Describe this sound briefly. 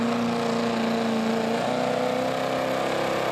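Chevrolet Silverado Duramax diesel pickup engine held at full throttle while pulling a sled.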